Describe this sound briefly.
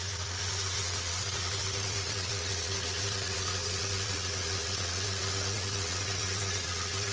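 Automated MCB box clamping and screwing assembly machine running: a steady low hum with frequent small clicks and ticks from its mechanisms.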